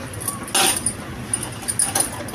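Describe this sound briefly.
Domestic sewing machine stitching pleats into thin fabric in short runs, with several sharp clicks and the rustle of the fabric being folded under the presser foot.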